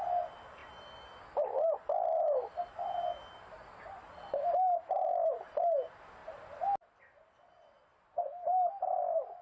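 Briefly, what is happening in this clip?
Zebra dove cooing.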